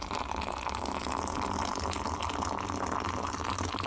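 Liquid trickling steadily, with a fine crackle over a low hum underneath.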